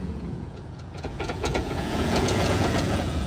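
Ford Endeavour's 3.2-litre five-cylinder diesel engine revving up under load as the SUV crawls onto the articulation obstacle, with scattered crackles from the tyres on the dirt track. The engine grows louder from about a second in. It is straining while still in four-wheel-drive high range and is failing to make the climb.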